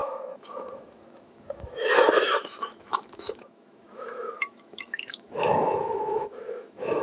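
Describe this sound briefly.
Close-miked eating of spicy kimchi instant ramen: noodle slurps and wet chewing with sharp mouth clicks.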